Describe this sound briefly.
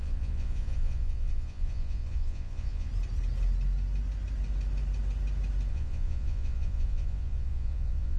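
International Scout engine idling hot with low oil pressure, carrying an odd mechanical noise that comes and goes. The owner suspects a failed camshaft bearing and rocker assemblies running dry.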